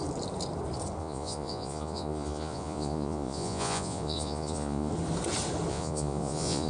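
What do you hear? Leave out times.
Steady low outdoor rumble that swells a few times, with scattered faint clicks and short high ticks over it.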